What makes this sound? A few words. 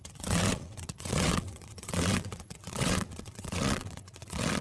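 car engine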